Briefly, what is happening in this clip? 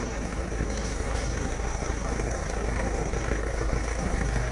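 A vehicle engine idling steadily, an even low rumble.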